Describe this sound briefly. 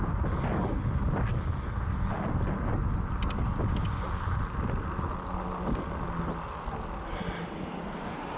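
Wind buffeting the microphone of a bicycle-mounted action camera while riding.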